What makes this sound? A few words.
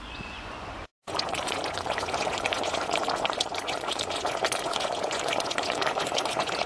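boiling pot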